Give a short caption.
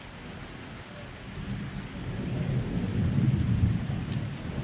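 Steady rain falling.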